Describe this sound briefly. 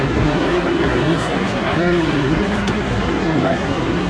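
Busy railway platform beside a standing ICE high-speed train: a steady machine hum that fades in and out, over a constant wash of background voices and station noise.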